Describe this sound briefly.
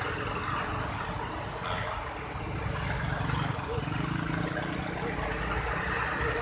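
Wind buffeting the microphone and road and engine noise from riding along a rough road among motorbike traffic.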